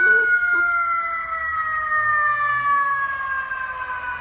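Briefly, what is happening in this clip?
Golden retriever puppy howling: a long wail that slowly falls in pitch.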